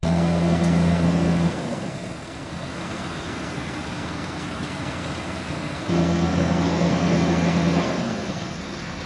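Heavy diesel machinery running steadily: a Vögele Super 1800-3 tracked asphalt paver with the tipper truck feeding it, giving a low engine hum. The hum grows louder for about two seconds near the start and again from about five and a half to seven and a half seconds in, and the sound cuts out for an instant just after the start.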